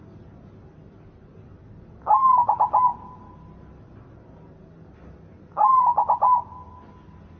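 White zebra dove (perkutut putih) cooing: two short phrases of quick staccato coos, about three and a half seconds apart, each opening on a rising note and trailing off into a faint held tone.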